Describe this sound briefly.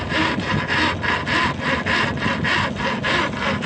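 Nylon rope being drawn along and rubbing against the net's bamboo frame.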